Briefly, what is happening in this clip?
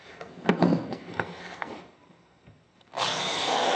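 Power drills working pine.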